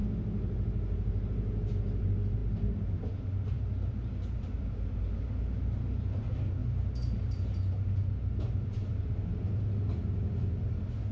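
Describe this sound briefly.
City bus driving, heard from inside the cabin: a steady low engine and road rumble with scattered light rattles and clicks.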